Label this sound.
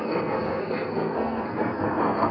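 train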